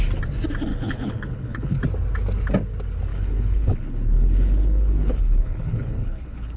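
Car engine and low road rumble heard from inside the cabin as the car is manoeuvred through a turn in the road. The rumble swells louder about two thirds of the way through.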